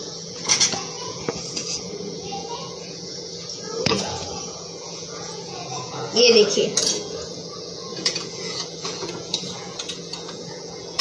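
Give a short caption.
A long metal slotted spoon knocking and scraping against a steel kadai while gulab jamun are turned and lifted out of frying oil: a handful of sharp metallic clinks at irregular intervals.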